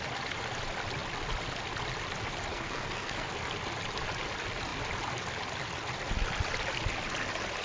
Wiese und Bach auf der Alp, wenig Wind, Wetter durchzogen mit blauem Himmel, Mond erscheint so langsam
Wiler (Lötschen), Schweiz, 8 July, 18:33